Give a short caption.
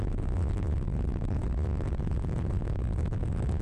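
A Skywalker 1900 FPV plane's electric motor and propeller running, with loud wind rush, heard from on board.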